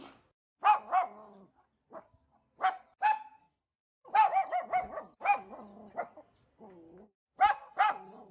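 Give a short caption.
A dog growls briefly.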